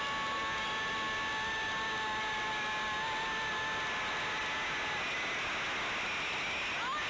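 Onboard a mine-train roller coaster: a loud, constant rush of ride noise with a steady high-pitched squeal lasting about six seconds, then a short rising and falling cry near the end.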